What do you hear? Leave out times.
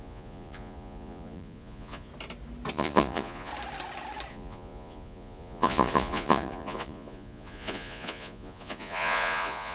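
Clicks, clanks and a low steady hum of the machinery inside a cramped mechanical rhino.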